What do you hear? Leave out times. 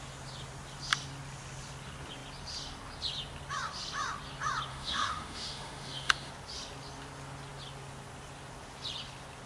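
Small songbirds chirping on and off.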